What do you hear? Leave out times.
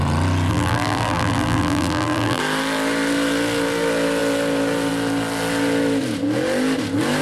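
Mega mud truck engines revving hard through deep mud, the pitch repeatedly climbing and dropping as the throttle is worked. Mud and water spraying from the tyres.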